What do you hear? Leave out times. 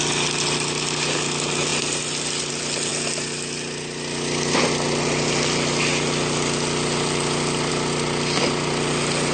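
Small gasoline engine of a portable water pump running steadily, feeding water through a sluice box, with water rushing over the sluice.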